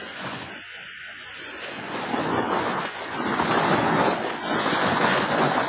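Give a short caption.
Footsteps of leather work boots walking through long grass and dry fallen leaves.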